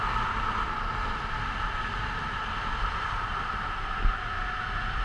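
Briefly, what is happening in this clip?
Wind rushing over a helmet-mounted camera's microphone under an open parachute canopy, with the slider fabric flapping.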